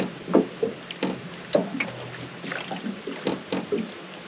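Water lapping and slapping irregularly against the hull of an aluminium boat, with short splashy knocks over a faint steady hum.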